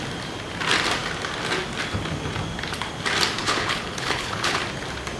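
Plastic packaging crinkling and rustling in several short bursts as a package is handled and opened by hand.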